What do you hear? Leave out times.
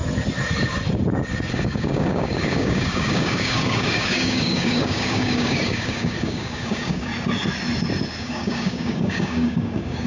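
InterCity 225 train, a Class 91 electric locomotive hauling Mark 4 coaches, passing along the platform. Its wheels click and clack over the rail joints, over a steady low hum.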